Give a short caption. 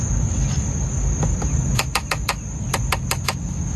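Crickets chirring in one steady high-pitched drone.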